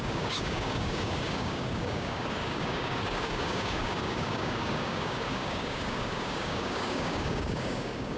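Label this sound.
ocean waves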